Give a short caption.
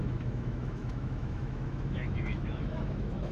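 A vehicle engine idling nearby, a steady low hum.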